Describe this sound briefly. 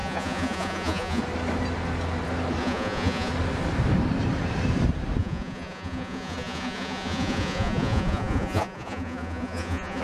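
Tracked demolition excavator's diesel engine running steadily while its sorting grab works through brick rubble.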